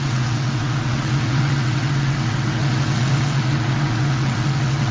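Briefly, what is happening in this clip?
Case IH 1660 combine running steadily while harvesting soybeans with a 20-foot 1020 head: a steady low drone.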